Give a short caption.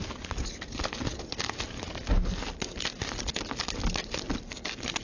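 Hands crushing and crumbling blocks of dyed gym chalk: a dense run of crunching and crackling as the chalk breaks apart and grinds to powder, played back sped up.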